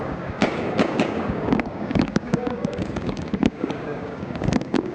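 Paintball markers firing: an irregular scatter of sharp pops, single shots and quick strings of two or three.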